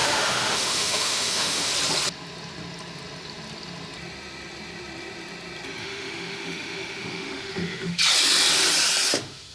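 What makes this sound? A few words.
water spray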